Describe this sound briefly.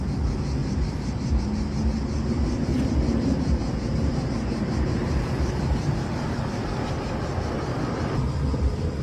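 Steady low outdoor rumble, like distant traffic.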